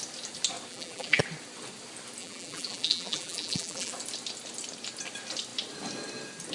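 Johnny cakes frying in hot oil in a skillet, a steady sizzle with fine crackling. Two sharp knocks, the louder about one and a half seconds in, come as the cakes are turned with a fork.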